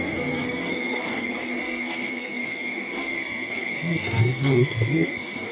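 Newborn puppies nursing, with a short low grunting whimper from a puppy about four seconds in, over a steady high-pitched tone.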